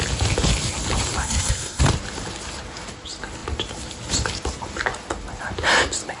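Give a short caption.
A disposable examination glove being pulled onto a hand close to the microphone, with rubbery rustling and stretching.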